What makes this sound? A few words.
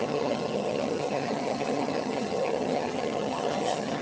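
electric motor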